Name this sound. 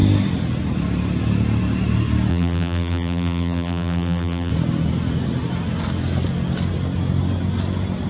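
vehicle engine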